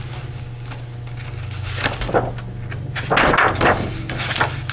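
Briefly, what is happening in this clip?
Paper rustling and crinkling as the pages of a large picture book are handled and turned.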